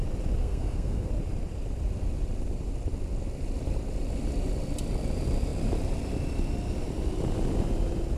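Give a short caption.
Adventure motorcycle riding on a dirt road, its engine note rising in pitch again and again as it accelerates and changes gear.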